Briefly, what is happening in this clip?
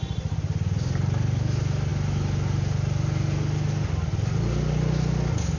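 Motorcycle engine running at a crawl with little throttle.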